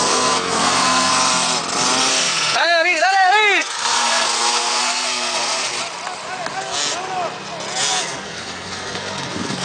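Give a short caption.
Small dirt bike engines revving on the track, their pitch sweeping up and down again and again as the riders open and close the throttle through the turns.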